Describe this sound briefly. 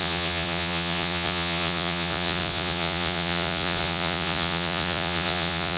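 Engine of a motorised bamboo outrigger boat (bangka) running steadily under way at an even pitch and level.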